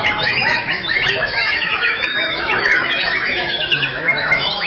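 Many caged white-rumped shamas (murai batu) singing at once, a dense chorus of overlapping whistles, chirps and trills with no break.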